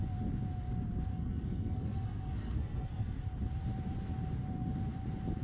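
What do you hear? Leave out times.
Wind buffeting the microphone on a fast-moving windsurf foil board, with water rushing underneath and a steady thin whistle held throughout.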